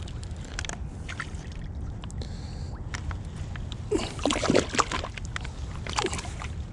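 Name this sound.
fish splash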